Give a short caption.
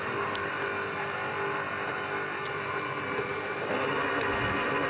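Electric stand mixer running, kneading yeasted doughnut dough in its steel bowl.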